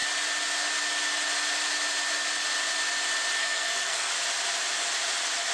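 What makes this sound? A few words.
drill motor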